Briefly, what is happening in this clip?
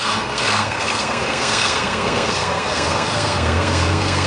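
Wood lathe's electric motor running with a steady hum while a hand-held turning chisel cuts into the spinning wooden baluster blank, giving a continuous scraping hiss of wood being shaved away.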